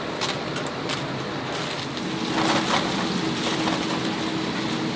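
Hot oil sizzling steadily as chicken deep-fries in a cauldron, with scattered clicks and knocks.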